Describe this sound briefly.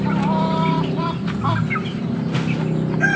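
Domestic chickens clucking.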